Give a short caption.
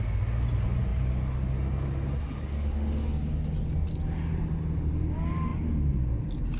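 Renault car's engine running with road and traffic noise heard from inside the cabin as it moves slowly through traffic.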